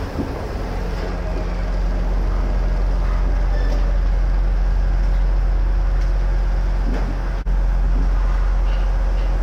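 Steady low hum of an Iga Railway electric train (a rebuilt ex-Tokyu car), heard from inside as it draws into a station and stands at the platform. The sound breaks off for an instant near the end.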